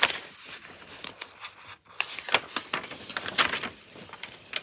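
Close rustling and scraping handling noise with many sharp clicks, as fabric and hands brush against the recording phone's microphone.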